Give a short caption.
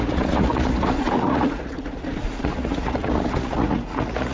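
Mountain bike riding fast down a dry, dusty dirt trail: tyres rolling over the ground and the bike rattling and clattering continuously over the bumps.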